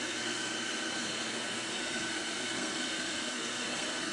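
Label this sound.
drill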